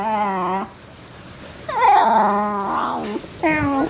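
A Shiba Inu giving a drawn-out, cat-like whining yowl, objecting to being handled: one long held call ending about a second in, a second wavering call, and a short falling one near the end.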